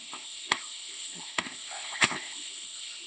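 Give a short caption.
Knife cutting red chillies in a plastic tray, with irregular sharp taps of the blade against the tray. Behind it are a steady high insect drone and the hiss of running stream water.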